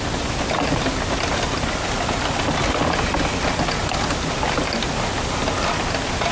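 Scattered light clicks and taps over a steady hiss, the loudest click about half a second in: handling noise from a hand-held camera. No helicopter is audible.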